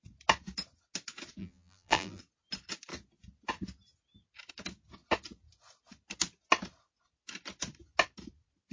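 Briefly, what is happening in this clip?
Irregular small metallic clicks and taps from a 5 mm hex key being fitted into and turned in the axle screw of a children's scooter wheel.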